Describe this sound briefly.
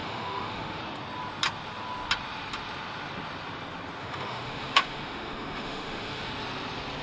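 Fendt 936 Vario tractor running steadily under load as it pulls a ridger through sandy soil to form carrot beds.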